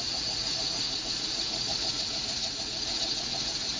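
A Mars metal lathe turning at about 400 RPM while a high-speed-steel parting tool cuts deep into an aluminium bar. It makes a steady machining hiss and drone, with a light pulse repeating about six or seven times a second.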